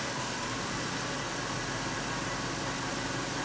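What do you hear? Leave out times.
1997 Ford F-150's engine idling steadily under the open hood while its automatic transmission is shifted through the gears with the brake held; the idle changes slightly a few times as gears engage.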